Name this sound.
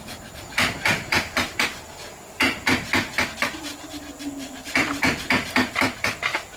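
chisel and mallet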